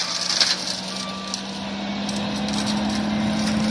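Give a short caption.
John Deere 333G compact track loader running hard with its MH60C mulching head spinning, chewing into brush with a steady drone and crackling.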